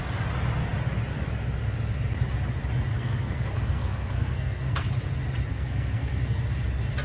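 Hotteok frying in a shallow griddle of oil, a steady sizzle over a louder, steady low rumble. Two sharp clicks come near the end.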